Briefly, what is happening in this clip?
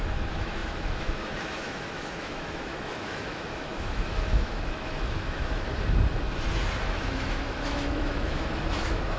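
Airbus A320neo jet with Pratt & Whitney PW1100G engines landing.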